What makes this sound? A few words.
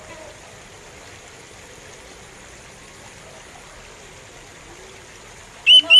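songbird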